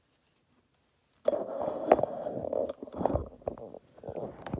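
Cloth rustling and being handled, with scattered small knocks and clicks, starting about one and a half seconds in after a moment of near silence.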